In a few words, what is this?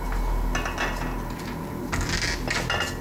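clinks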